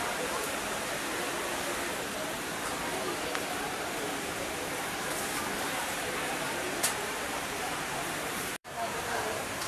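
Indistinct background chatter of people over a steady hiss of crowd ambience. There is a sharp click about six and a half seconds in, and the sound drops out for a moment near the end.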